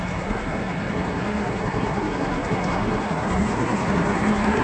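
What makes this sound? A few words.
backhoe loader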